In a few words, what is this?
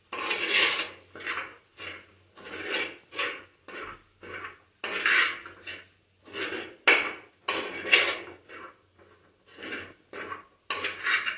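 spoon stirring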